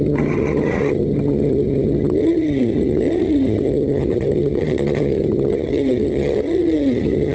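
Motorcycle engines revved over and over, the pitch rising and falling about once half a second in repeated throttle blips over a steady background of running engines.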